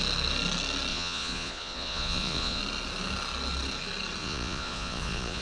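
Griot's Garage G9 random orbital polisher running steadily on its lowest setting, speed 1, a foam pad working compound on a painted panel. A steady motor hum with a high whine above it.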